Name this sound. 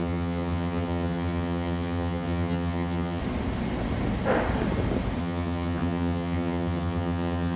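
room noise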